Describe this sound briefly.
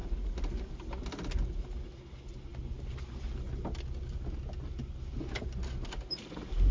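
Jeep Wrangler driving over a rough, rocky dirt trail: low engine and tyre rumble with constant clinking and rattling as the vehicle jolts over stones.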